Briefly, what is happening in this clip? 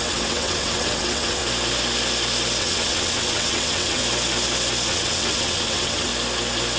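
Belt sander of a swinging-arm fingerboard radius jig running, its abrasive belt sanding a 12-inch radius into a wooden guitar fingerboard, with a dust collector running.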